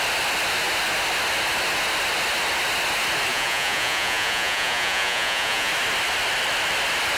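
FM radio static: a Baofeng UV-5R handheld's receiver hissing steadily while listening to the SO-50 satellite downlink. No station comes through, with the satellite barely 1° above the horizon.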